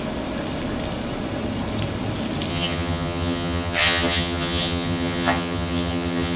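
Soft, faint squishing of raw ground-pork filling being pressed by hand into halved bitter melons, with one sharp click about three and a half seconds in and a fainter one a second and a half later.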